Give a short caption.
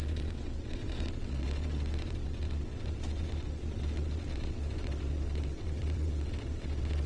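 Outboard motor of a small river launch running steadily at cruising speed, a loud low drone with steady overtones, over the rush of water in the wake.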